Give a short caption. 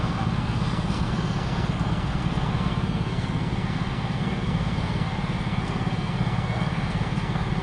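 Heavy-haulage truck's diesel engine running steadily at low revs as the truck creeps slowly forward, a deep, even engine note.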